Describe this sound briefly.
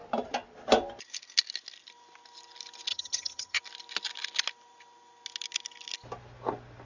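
Light clicks, knocks and metallic clinks as a sheet-metal reflector and a fluorescent tube are fitted into the lamp shade of a banker's desk lamp.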